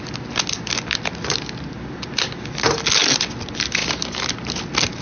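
Chrome trading cards and their foil pack wrappers being handled: a run of sharp clicks and short crinkling, rustling sounds, the loudest a rustle about three seconds in.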